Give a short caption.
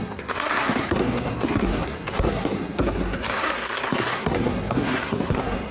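Dense New Year's Eve barrage of fireworks and firecrackers, many bangs and crackles overlapping.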